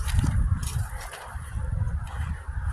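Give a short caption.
Wind buffeting the microphone in gusts, over light crackling steps on dry grass.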